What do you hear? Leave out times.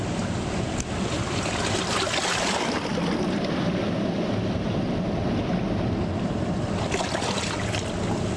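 Sea water washing and lapping among jagged shoreline rocks.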